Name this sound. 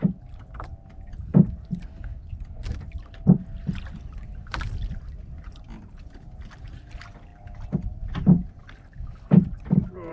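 boat hull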